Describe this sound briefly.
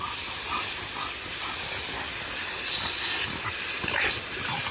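Garden hose nozzle spraying a steady, hissing stream of water onto dry straw and dirt. A French bulldog makes short vocal sounds a few times as it goes after the spray.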